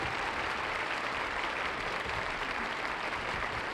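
Studio audience applauding, steady and even throughout.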